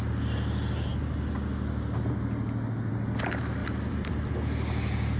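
Boat engine running steadily at idle, a constant low drone. A few sharp clicks and knocks come in about three and a half seconds in.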